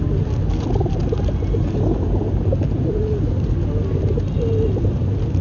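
Pigeons cooing: several low, curving calls repeating one after another over a steady low rumble.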